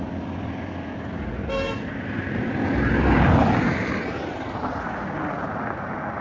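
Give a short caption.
Road traffic passing on a highway.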